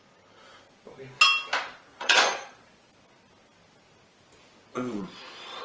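A metal utensil clinking against a glass blender jar, three sharp ringing knocks about a second in, as food is scraped off into it. A short voice sound follows near the end.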